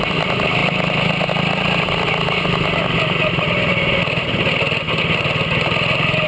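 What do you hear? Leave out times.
A quarter midget's small single-cylinder engine runs loudly close to the onboard camera, a steady drone while the car circles the track.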